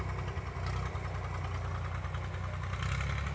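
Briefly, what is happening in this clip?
Tractor engine running steadily under load while driving a trailed air-blast orchard sprayer (atomizer), whose fan blast and spray add a constant rushing. The sound shifts abruptly a few times as the tractor is heard from different distances.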